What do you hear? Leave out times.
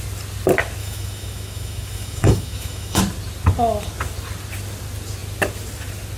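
A football kicked hard.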